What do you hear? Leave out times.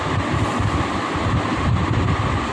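Steady background noise of a running electric fan: an even hiss with an unsteady low rumble.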